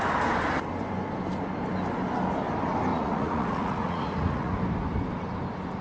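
Outdoor background of steady road-traffic noise, a continuous hiss with a faint low hum. It drops abruptly in level about a second in, then carries on more quietly.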